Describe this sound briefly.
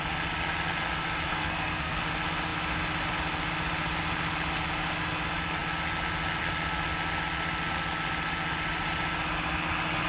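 Powered paraglider engine running at a steady speed in flight.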